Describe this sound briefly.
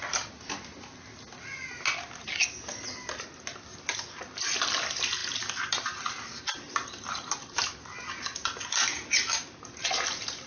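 Water and leftover ground coconut masala poured from a steel mixer-grinder jar into an earthenware curry pot.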